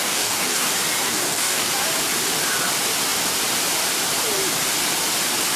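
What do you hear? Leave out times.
Waterfall cascading over rock ledges: a loud, steady rush of falling water, with faint voices underneath.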